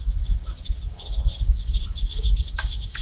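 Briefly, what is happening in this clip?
Insects chirring steadily and high-pitched over a low rumble outdoors.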